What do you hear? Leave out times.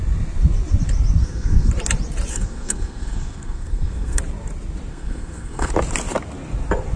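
Scattered metallic clicks and knocks of hand work on a TVS 50 moped.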